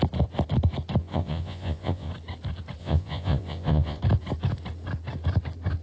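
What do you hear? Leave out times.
Rapid, irregular tapping of a paint marker's tip on paper, dabbing dots.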